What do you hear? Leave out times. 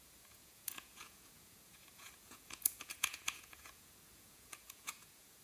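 A thin tool scraping and picking pressed eyeshadow out of a makeup palette's pans, making quick clusters of small clicks and scratches.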